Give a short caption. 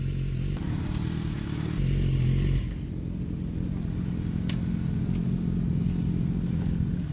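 Several race motorcycles idling on the starting grid.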